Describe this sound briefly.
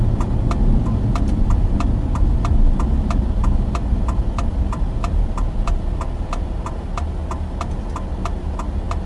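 Car interior.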